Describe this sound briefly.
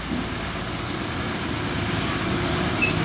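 Heavy trucks' engines running as they approach along the road, a steady low drone that grows slowly louder.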